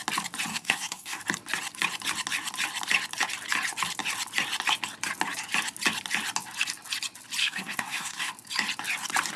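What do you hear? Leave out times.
A fork stirring a thick flour-and-water batter in a ceramic bowl: rapid, continuous scraping and tapping of the metal tines against the bowl.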